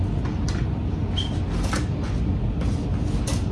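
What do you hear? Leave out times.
A hairbrush stroked through damp, mousse-set hair.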